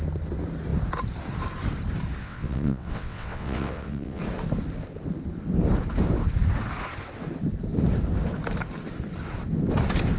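Skis hissing through snow in a run of turns, each turn a swell of noise, with wind rumbling on the camera microphone throughout.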